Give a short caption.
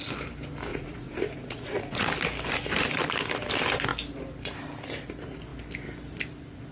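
A person crunching and chewing Takis Fuego rolled tortilla chips: bouts of crisp crunches, with short pauses between bites.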